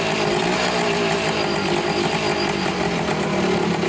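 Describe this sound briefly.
Yamaha RS 100's two-stroke single-cylinder engine running, its revs rising and falling at times.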